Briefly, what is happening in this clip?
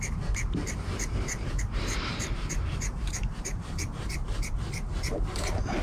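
Scissors snipping through four-way stretch carpet, trimming it to the edge of a plywood panel.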